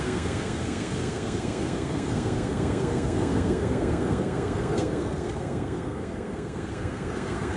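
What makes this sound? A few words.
ocean surf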